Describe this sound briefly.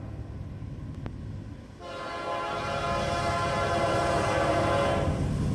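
CSX freight train's lead GE diesel locomotive sounding its air horn for a grade crossing, in several long blasts with short breaks between them. Under the horn.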